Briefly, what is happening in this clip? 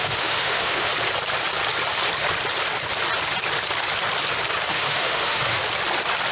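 Steady rushing and splashing of water jets churning a shallow wading pool.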